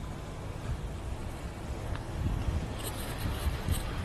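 Low, uneven rumble of wind on a phone microphone outdoors, with a few faint clicks near the end.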